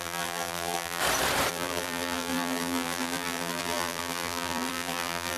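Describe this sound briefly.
American Flyer S-gauge model trains running on the layout: a steady whirr of the electric motor and the clatter of small metal wheels on the track.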